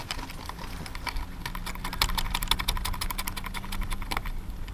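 New speedometer cable's end being pushed and twisted into the drive socket on the back of a motorcycle speedometer: a rapid run of light clicks and taps, densest in the middle and stopping shortly before the end.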